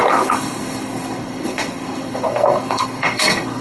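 Garlic cloves rattling inside a small lidded plastic container, shaken to loosen their papery skins; the rattle dies away in the first half second. After it come a few light clicks and taps as the container is handled and opened on the cutting board.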